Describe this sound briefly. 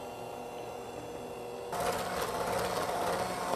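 KitchenAid electric hand mixer running with its wire beaters whipping heavy cream into a cream cheese filling in a glass bowl, a steady motor whir.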